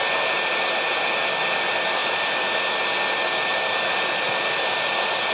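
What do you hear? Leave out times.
Hot air rework station blowing a steady hiss with a thin, constant high whine, reflowing the solder under a surface-mount MOSFET injector driver so the chip settles onto its pads.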